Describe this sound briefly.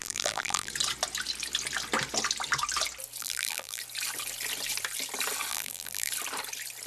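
Kitchen tap water running and splashing into a stainless steel bowl of beef bones and ox-foot pieces as gloved hands rinse them, with irregular splashes and small knocks of bone against the bowl.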